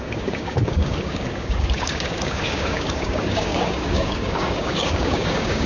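Seawater lapping and trickling among shoreline rocks, with wind buffeting the microphone and a small knock about half a second in.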